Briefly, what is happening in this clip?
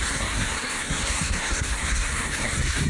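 Steady rushing noise of a river flowing through a canyon.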